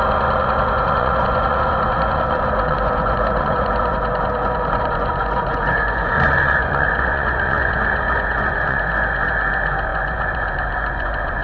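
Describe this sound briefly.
MZ motorcycle engine running at road speed under way, with wind rush.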